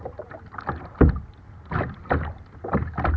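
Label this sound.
water splashing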